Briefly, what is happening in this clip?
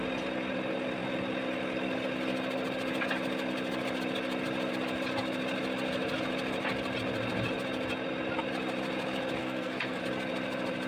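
Handheld electric carving tool running steadily as it hollows the bowl of a wooden spoon: an even motor hum, with a few light ticks now and then.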